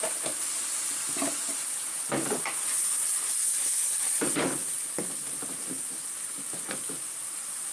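Shrimp, chillies and garlic sizzling in a wok, with a wooden spatula scraping and stirring through them in scattered strokes. The sizzle swells and the stirring is busiest a little after halfway.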